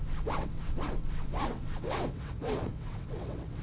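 Jacket zipper being pulled open in short strokes, about two a second, growing fainter after about two seconds.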